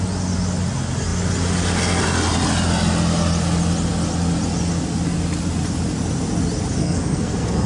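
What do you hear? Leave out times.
Road traffic: vehicles driving past one after another, engine hum and tyre noise rising and falling with each pass.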